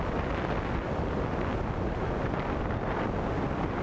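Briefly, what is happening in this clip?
Steady rush of airflow over the onboard camera's microphone as the Skywalker 1900 RC plane flies.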